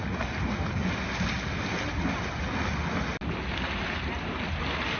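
Steady low rushing noise of wind buffeting the microphone, with steam hissing from a thermal vent beneath it. The sound drops out for an instant about three and a half seconds in.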